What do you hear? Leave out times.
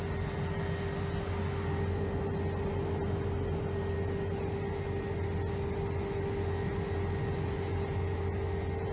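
Helicopter cabin noise: engine and rotor running with a steady low drone and a constant whining tone.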